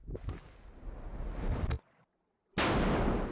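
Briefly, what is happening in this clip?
Tannerite in a two-liter bottle exploding in a beaver dam, heard as three sharp blasts.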